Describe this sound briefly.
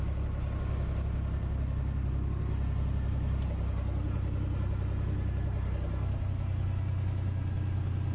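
UTB Universal 445 DT tractor's diesel engine running loud, heard from inside its cab while driving, its note stepping up and down a few times as the speed changes.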